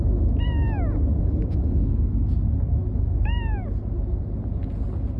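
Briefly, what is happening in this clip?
Cat meowing.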